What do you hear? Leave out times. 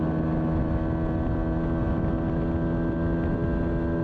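DKW RT 125/2 motorcycle's single-cylinder two-stroke engine running under way, first at steady revs with the pitch sagging slightly.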